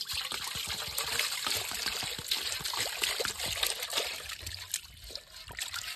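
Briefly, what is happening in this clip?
Water splashing and sloshing in a large aluminium basin as hands scrub and rinse a whole scored fish.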